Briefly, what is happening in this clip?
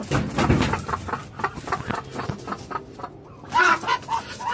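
Domestic fowl clucking in a pen.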